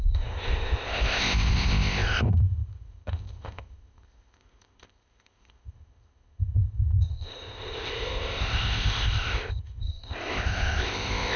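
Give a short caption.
A series of knocks and taps on wood.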